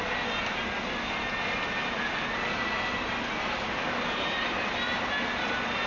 Donegall Pl, Belfast, UK - Queens Arcade
Recording in a common space of shoppers, there is a distant violin player (usually performs in this area), a homeless man asking for money, and shoppers exiting stores. This is a day before Lockdown 2 in Belfast.